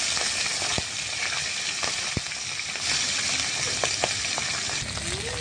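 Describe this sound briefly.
Tangra fish frying in hot oil in a steel kadai.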